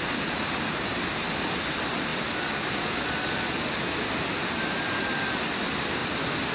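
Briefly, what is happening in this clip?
Steady rushing of a waterfall pouring over a rock ledge, even and unbroken.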